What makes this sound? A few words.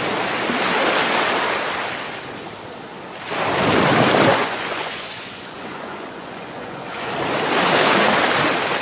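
ocean waves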